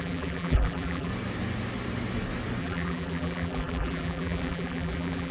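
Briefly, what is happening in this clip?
Wet street ambience in the rain.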